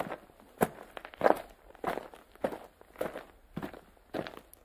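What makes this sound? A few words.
footsteps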